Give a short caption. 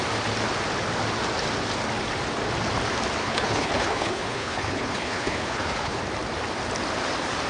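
Steady rushing of waves and wind, with no distinct boat engine standing out.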